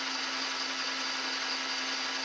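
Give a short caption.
Metal lathe running with a cross-hatch knurling tool rolling along the oiled, spinning workpiece as it feeds along the bar: a loud, steady machine hum with a constant low tone.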